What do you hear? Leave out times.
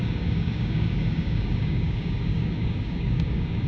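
Steady low roar of an airliner cabin on approach to landing: jet engine and airflow noise heard from inside the cabin, unchanging throughout, with a faint steady hum above it.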